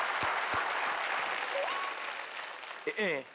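Applause breaking out at once and dying away over about three seconds, marking a correct answer in a guessing game. A short spoken word comes near the end.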